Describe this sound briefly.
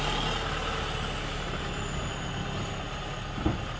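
Kubota M6040 tractor's diesel engine running under load as its front blade pushes soil and a stump, its level swelling and easing throughout.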